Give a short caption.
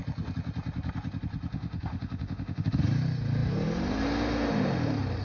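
Yamaha snowmobile engine running as the sled turns circles.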